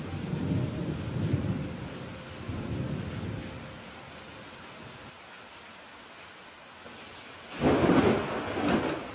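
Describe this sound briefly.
Steady rain falling.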